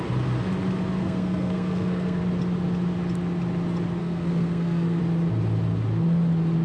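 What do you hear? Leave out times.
Inside the cabin, the 3.6-litre Pentastar V6 of a 2015 Chrysler 200S with a muffler delete runs at highway speed, a steady exhaust hum over road noise.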